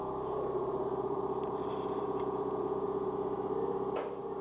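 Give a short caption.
Air-over-hydraulic ram and its air supply running with a steady mechanical hum, pushing up the leaf of a homemade sheet metal brake to bend aluminium.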